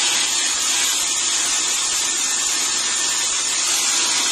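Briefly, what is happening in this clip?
Horizontal band sawmill running steadily as its blade rips lengthwise through a log, a continuous even machine-and-cutting noise.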